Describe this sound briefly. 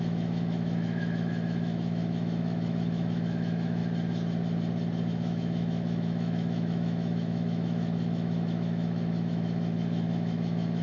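A steady low machine hum: a motor or engine running at an unchanging speed.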